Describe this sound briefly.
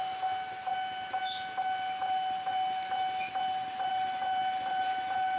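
Railway level-crossing warning signal sounding without a break in a steady tone.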